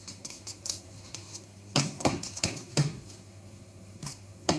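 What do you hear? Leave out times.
Espresso machine running with a steady hum while a shot is pulled.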